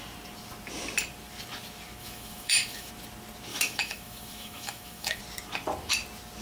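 Scattered metal clicks and clinks as a wrench and pliers work the steel axle nut of a treadle grinder, with one sharp clink about two and a half seconds in.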